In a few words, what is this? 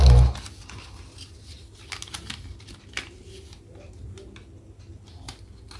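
paper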